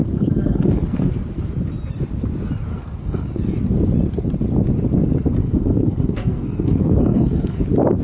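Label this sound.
wind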